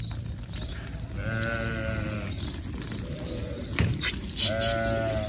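Lambs bleating: two long bleats, one about a second in and another near the end, with a single sharp knock between them.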